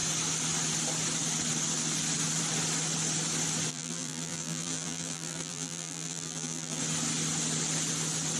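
Chicken breast in a cast iron grill pan and diced potatoes with broccoli in a skillet sizzling steadily as they fry, over a steady low hum. A light knock comes near the end.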